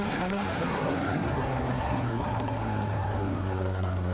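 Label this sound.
snowmobile engine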